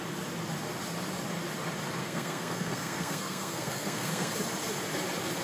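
Narrow-gauge steam train running, heard from an open passenger car: a steady, even rolling noise of the train moving along the track.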